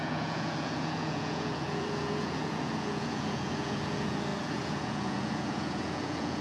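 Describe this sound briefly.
Hitachi Zaxis 350 LCH excavator working at close range: its diesel engine runs steadily under load, with higher whines that slowly shift in pitch.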